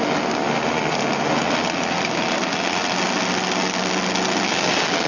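Several ice-racing quad (ATV) engines running together at high revs, with many engine notes overlapping.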